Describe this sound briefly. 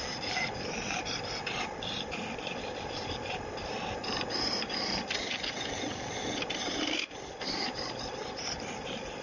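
Wood lathe spinning a wooden blank while a hand-held turning tool cuts it, a rough, steady scraping of shavings coming off the wood.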